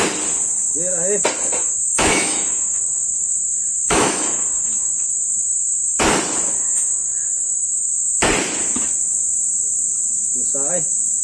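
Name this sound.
pistol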